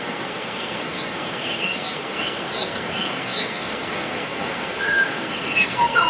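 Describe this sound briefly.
Wild birds calling in the bush over a steady faint hiss: scattered short chirps and whistles.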